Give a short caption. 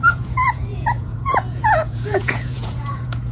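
Young puppies whimpering and yipping.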